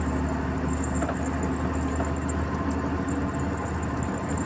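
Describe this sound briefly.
Truck driving on a paved road: a steady low engine and road rumble, with a high, pulsing insect buzz over it.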